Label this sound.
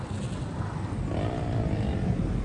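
traffic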